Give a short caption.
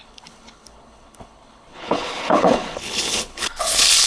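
A run of kitchen sounds: a knife stroked quickly against a honing steel, stretches of food frying and sizzling, a garlic press squeezing, and clinks of utensils and dishes.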